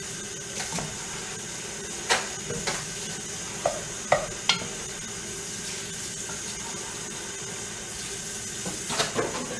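Mushrooms and onions sizzling steadily as they sauté in an enameled pot, with a wooden spoon stirring and knocking against the pot several times around the middle and again near the end.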